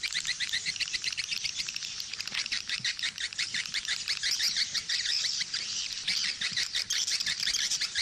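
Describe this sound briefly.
Swiftlet lure call recording: a dense, unbroken chorus of fast, high twittering swiftlet chirps. It is the 'outside' call played from a swiftlet house to draw wild swiftlets in.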